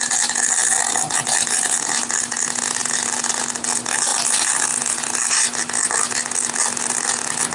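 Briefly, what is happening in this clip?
Arc welding on a steel truck rear axle housing.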